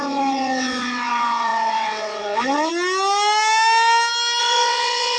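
Darley Champion electromechanical siren winding down, its pitch falling for about three seconds, then spinning back up in a quick rising sweep that levels off into a steady high tone.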